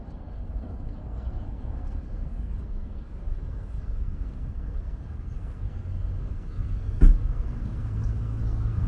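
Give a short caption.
Street traffic: a motor vehicle passes close by.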